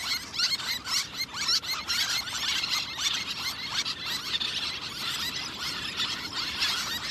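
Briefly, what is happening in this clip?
Little tern colony calling: many high, short, squeaky calls overlapping in a continuous chatter.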